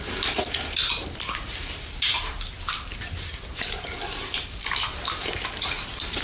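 Close-miked wet mouth sounds of eating whipped cream from a plastic cup: licking and slurping with a quick, irregular run of wet clicks and smacks.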